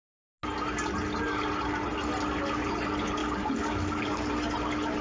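Silence, then from under half a second in, aquarium water bubbling and splashing steadily at the surface, with a steady hum running under it.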